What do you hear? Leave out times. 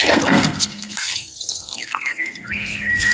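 Shallow pool water splashing and dribbling as a dog paws at it, with a few louder splashes.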